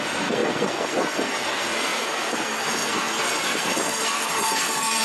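Double-stack intermodal freight train rolling past at close range: steady wheel-on-rail noise from the container well cars, with a run of clanks and knocks over the first second or so as the trailing locomotive's trucks and the first car go by.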